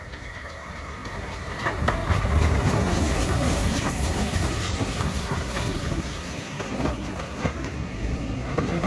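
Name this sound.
steam train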